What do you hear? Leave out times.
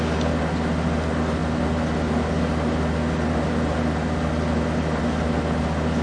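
Casablanca Delta II ceiling fan running steadily.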